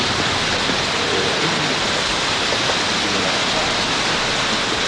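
Steady rushing of a river's flowing water, an even wash of noise without breaks.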